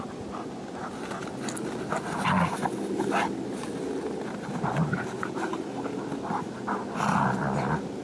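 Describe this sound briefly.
Two Briards play-wrestling in snow.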